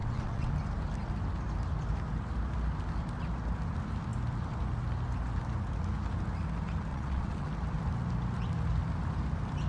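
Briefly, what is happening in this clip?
Steady rain falling, with scattered drops ticking close by over a low, steady rumble.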